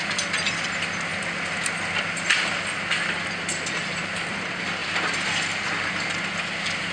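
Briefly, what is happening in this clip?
High-reach demolition excavators breaking up a concrete-framed building: irregular crunching and cracking of concrete and falling rubble, louder at several moments, over a steady engine drone and hiss.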